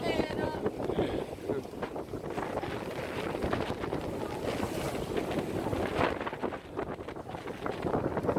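Wind buffeting the microphone over the rush of water along the hull of a sailboat sailing close-hauled.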